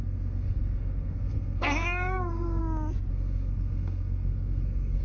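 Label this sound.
cat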